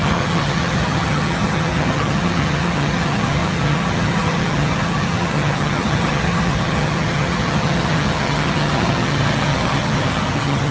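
1990s Heil gas furnace running, its blower fan giving a steady low hum with a rush of air. The owner says the blower was not spinning fast enough.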